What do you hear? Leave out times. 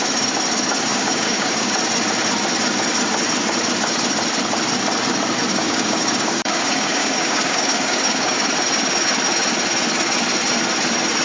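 The Rangatira freighter's ship engine, a large inline multi-cylinder engine, running steadily at a fast, even beat.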